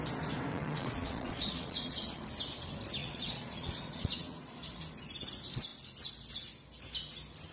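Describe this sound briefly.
Saffron finch (canario criollo) singing: fast runs of high, sharp chirps and trills, one phrase after another with brief pauses between.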